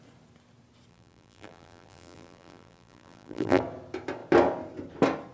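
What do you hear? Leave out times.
Metal end cover of a Grizzly G0602 lathe being shifted and fitted against the headstock.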